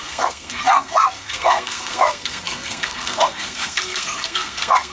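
Dog barking: about ten short, sharp barks in irregular bunches, with water splashing in a metal bowl as the dogs paw at it.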